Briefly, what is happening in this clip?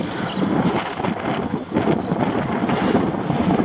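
Wind buffeting the microphone over waves washing against sea rocks, a steady loud rush.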